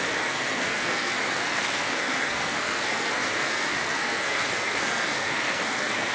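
Muddy floodwater rushing down a village road in a steady, loud, unbroken torrent: a small mountain stream swollen by several days of continuous rain, dammed at the side of a bridge and overflowing onto the street.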